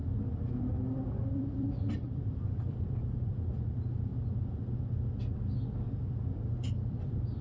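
Steady low rumble, with a few light clicks and water drips as a plastic gold pan is worked over a tub of muddy water.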